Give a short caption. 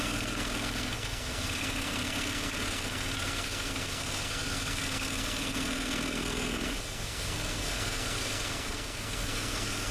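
Kawasaki VN1500 V-twin engine running at steady cruising speed from the rider's seat, with wind noise over the microphone.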